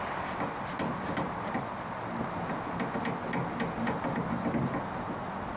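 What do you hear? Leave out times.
Torx T30 screwdriver backing out tailgate handle screws: small scattered clicks and scrapes of the bit in the screw heads.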